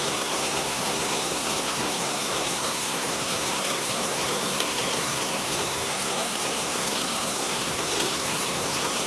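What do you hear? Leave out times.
Steady hiss of heavy rain, with a few faint ticks of drops.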